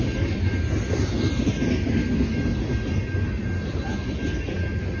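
Loaded coke hopper cars of a freight train rolling past at steady speed: a continuous low rumble of steel wheels on rail, with a faint steady high ringing tone over it.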